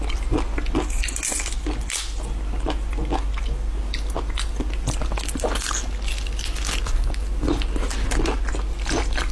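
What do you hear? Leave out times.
Close-up chewing and biting of raw shellfish, with wet mouth sounds. Many short, irregular clicks and crackles come from the flesh and shell being pulled apart and eaten.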